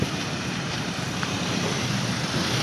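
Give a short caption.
Street traffic: a steady engine hum and road noise that slowly grows louder as a vehicle approaches.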